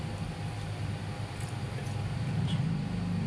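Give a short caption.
Eating with a metal spoon from a plastic bowl: scattered light clicks and taps of the spoon against the bowl, over a steady low hum.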